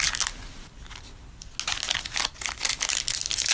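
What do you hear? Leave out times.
Plastic trading-card pack wrapper crinkling and tearing as the cards are handled, in three long bursts with short pauses between.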